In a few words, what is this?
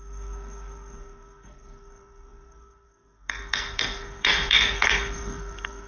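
slate blocks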